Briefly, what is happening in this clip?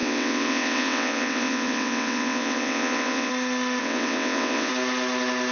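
Blendtec countertop blender running its preset whole-juice cycle, pureeing a thick avocado mixture.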